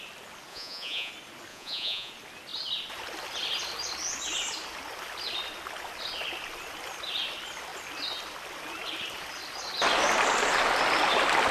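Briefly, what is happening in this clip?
A small bird calling over and over with short high chirps.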